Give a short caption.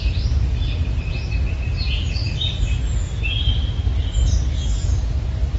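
Small songbirds singing and calling, a busy mix of short chirps, twitters and trills from several birds, over a steady low rumble.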